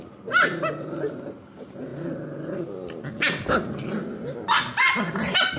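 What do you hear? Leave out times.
Scottish Terrier puppies play-fighting.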